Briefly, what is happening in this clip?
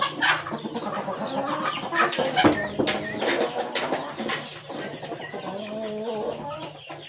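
A mixed flock of chickens, ducks and geese feeding, with chickens clucking throughout and other poultry calls mixed in, and scattered sharp clicks and knocks among the calls.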